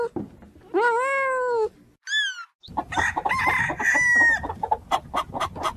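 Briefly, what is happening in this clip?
A kitten meowing.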